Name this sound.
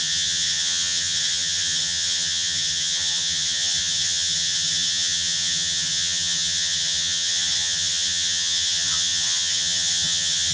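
insects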